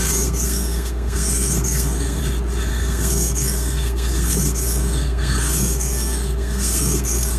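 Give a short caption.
Pocketknife blade of 1095 carbon steel stroked back and forth on a Shapton Glass 500-grit whetstone, a rasping scrape of many quick strokes while the edge bevel is reprofiled.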